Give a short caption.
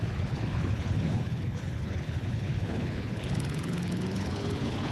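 Mud truck's engine revving hard as its tyres spin in deep mud while it is stuck in the pit.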